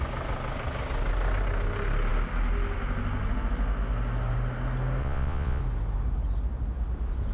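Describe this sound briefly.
Car driving in town traffic: steady engine and road rumble.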